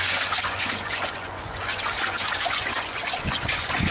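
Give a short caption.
Water splashing and sloshing in a plastic paddling pool as a collie cross dog moves about in it, in irregular bursts.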